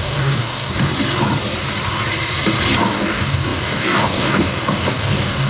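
Raw chicken pieces sizzling in a pot of hot tomato and ginger-garlic masala while a wooden spatula stirs them, with scattered scrapes and knocks of the spatula against the pot.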